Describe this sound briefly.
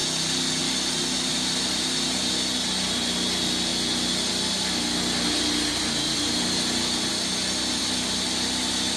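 Band sawmill running steadily as its blade cuts lengthwise through a large log: a continuous motor drone with a high whine over it.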